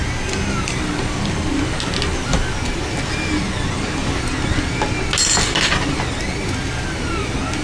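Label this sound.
3D printer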